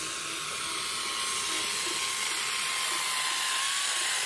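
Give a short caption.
A Sun Joe electric pole chainsaw runs at full speed, a steady motor whine over chain noise.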